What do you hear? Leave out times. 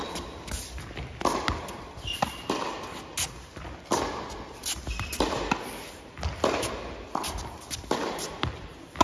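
Tennis ball rally in the service boxes on an indoor hard court.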